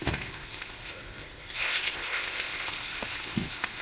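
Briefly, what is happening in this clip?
Sous-vide beef searing in hot olive oil in a frying pan, sizzling.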